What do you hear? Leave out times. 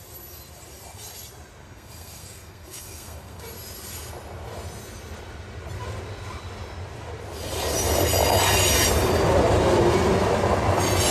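Loaded covered hopper cars of a freight train rolling past.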